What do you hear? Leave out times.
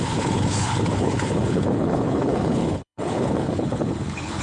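Engine running and road noise heard from aboard a vehicle moving through city traffic.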